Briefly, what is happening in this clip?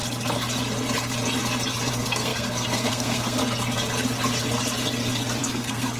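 Steady rush and bubbling of water in an aquarium from the running filter and air line, over a low steady pump hum.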